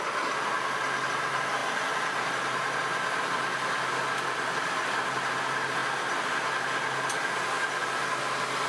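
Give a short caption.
Acme-Gridley RA6 six-spindle automatic screw machine running under power.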